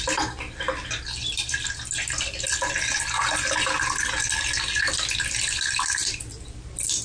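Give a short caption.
Liquid drain opener poured from a plastic bottle into a bathtub drain, a thin stream trickling and splashing into the drain opening.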